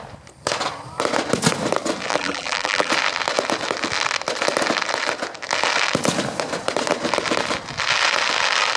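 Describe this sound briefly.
Fireworks display: aerial shells bursting in a dense, continuous run of crackling and popping.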